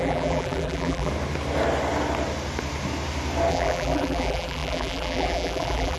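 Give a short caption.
A steady low hum with a fast, even flutter, like a running electric fan close by, with faint voices murmuring in the room.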